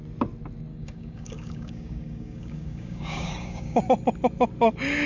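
NewPort 36-lb-thrust electric trolling motor running with a steady faint hum while its prop churns the water, growing gradually louder. Near the end a man laughs in a quick run of short bursts.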